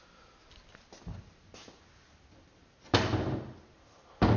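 Wooden kitchen cabinet doors under the sink being shut: two loud bangs about a second and a half apart, the first with a short fading rattle, after a few faint handling knocks.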